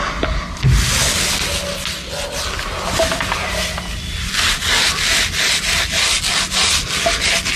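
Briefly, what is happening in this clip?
Paint roller rubbing anti-fouling paint onto a sailboat's hull in quick back-and-forth strokes, a soft rhythmic scrubbing hiss.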